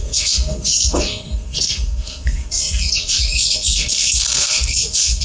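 Birds chirping in short, scattered calls, over a low steady rumble.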